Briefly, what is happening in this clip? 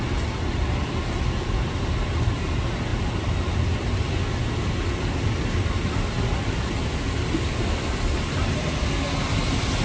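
Amtrak bilevel passenger cars rolling past with a steady low rumble of wheels on rail.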